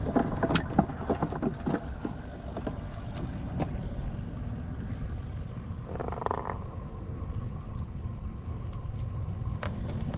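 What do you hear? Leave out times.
Steady high-pitched buzz of insects from the surrounding mangroves, with a low rumble of wind and water underneath.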